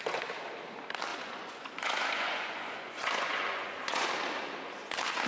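Ice hockey goalie's skate edges scraping the ice in a series of hard pushes and stops: about six sharp scrapes, several of them trailing off over about a second.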